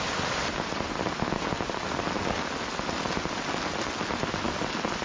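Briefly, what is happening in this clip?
Heavy rain falling on a surface, a dense steady hiss.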